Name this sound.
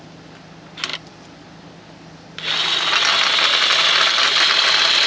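power drill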